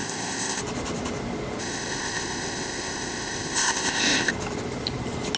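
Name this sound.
room tone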